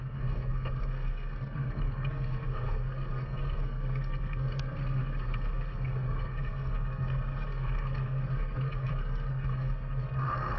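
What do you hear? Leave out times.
Steady loud rumble of wind and road noise on a bike-mounted action camera as a mountain bike rolls along an asphalt road on knobby tyres.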